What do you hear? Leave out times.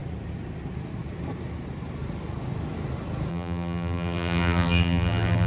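Motor vehicle engine running steadily.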